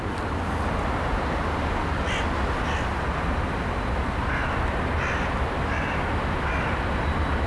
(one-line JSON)
{"title": "ITÜ Architechture bldg survey, Roof Terrace", "date": "2010-03-06 23:49:00", "description": "sonic survey of 18 spaces in the Istanbul Technical University Architecture Faculty", "latitude": "41.04", "longitude": "28.99", "altitude": "62", "timezone": "Europe/Tallinn"}